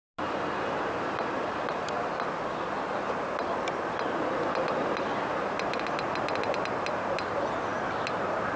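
About a second of dead silence, then a steady background hiss with sharp, irregular clicks, including a quick run of a dozen or so a little past halfway.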